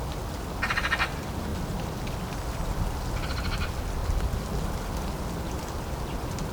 Deponie, disposal site, Schönefeld, Deutschland - Populus tremula
European aspen, Espe, Zitterpappel, Populus tremula shaking in light wind, at the edge of a former disposal site. west german garbage was dropped on this east german landfill.
(Sony PCM D50)
Brandenburg, Deutschland, 13 November 2021